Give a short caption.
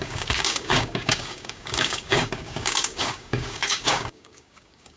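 Homemade slime being worked by hand.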